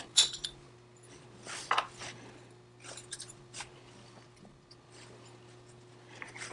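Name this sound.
metal parts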